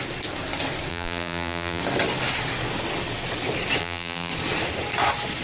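Penne in a creamy spinach pesto sauce sizzling in a frying pan on the stove while a spatula stirs it. A few short scraping strokes stand out over the steady sizzle.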